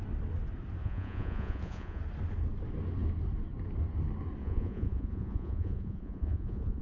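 Steady low rumble of an RV driving at road speed, engine and tyre noise heard from inside the cab.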